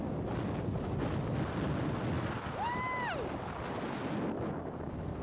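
Strong wind buffeting the microphone over rough sea washing against a pier's pilings. A single high call rises, holds and falls about three seconds in.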